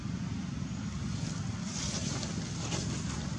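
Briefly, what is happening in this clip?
Steady low outdoor rumble.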